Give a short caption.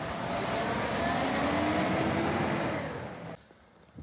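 Side-loader garbage truck's engine and hydraulics running while its automated arm works, the pitch rising and falling several times.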